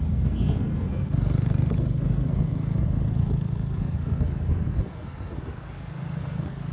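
Diesel engine of a New Holland 3630 tractor running as the tractor drives along, a steady low rumble that gets quieter about five seconds in.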